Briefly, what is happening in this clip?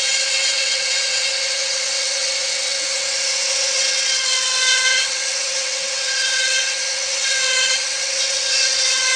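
Dremel rotary tool running at high speed with a steady whine, its burr grinding into wood in short passes so the rasp comes and goes.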